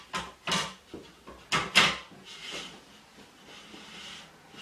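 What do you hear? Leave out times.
Handling noise from an aluminium snake rack being worked on: a run of irregular knocks, clicks and scrapes of metal shelving, with stretches of rustling as the heat panel and its plastic cover are handled.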